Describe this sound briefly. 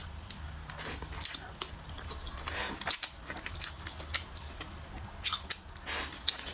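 Close-miked mouth sounds of eating sticky hot dry noodles: slurping strands in and chewing, a dense, irregular stream of short wet smacks and clicks.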